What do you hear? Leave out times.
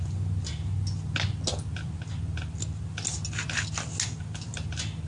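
Small scattered clicks, scratches and rustles of rabbit pelts being hand-sewn with a needle and thread.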